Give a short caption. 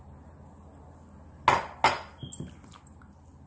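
Scattered clinks and knocks of a bowl and kitchen utensils as chicken is worked into marinade by hand.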